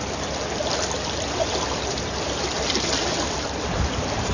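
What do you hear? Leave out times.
A ship's wake washing against a concrete riverbank: steady sloshing and trickling water with scattered small splashes.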